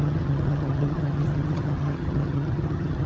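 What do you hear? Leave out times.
Road and engine noise inside a moving car's cabin.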